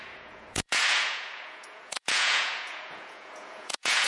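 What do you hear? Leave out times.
Rifle shots fired one at a time, about fifteen at an irregular pace, some in quick pairs.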